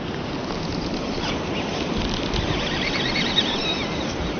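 Ocean surf washing against coastal rocks, with wind noise on the microphone.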